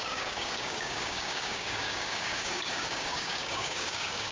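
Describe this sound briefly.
Steady trickle of water running into a garden koi pond.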